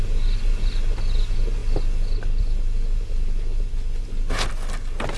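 Crickets chirping about twice a second over a steady low hum, the chirping fading out about halfway. A few sharp knocks come about four and a half seconds in.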